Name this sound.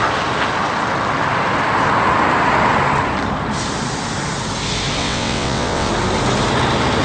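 truck engine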